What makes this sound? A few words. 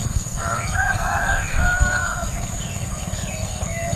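rooster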